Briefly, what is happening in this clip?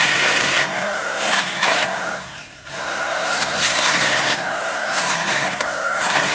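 Electric hand blender grinding soaked, drained mung beans with no water. Its motor whine sags in pitch and recovers over and over as the head is pushed into the beans and lifted, with a gritty churning underneath.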